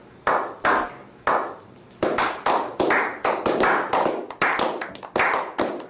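A slow clap: single hand claps about twice a second. After about two seconds several more people join in and it thickens into a faster, overlapping group clap.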